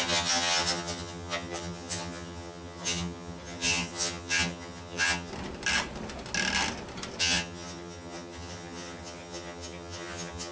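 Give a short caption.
Irregular clicks and light knocks from a hand tightening a barb fitting on water-cooling tubing inside a PC case.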